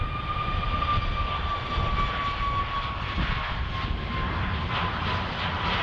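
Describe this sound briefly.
Boeing 737 MAX 8-200 jet's CFM LEAP-1B turbofans at take-off power during the take-off roll.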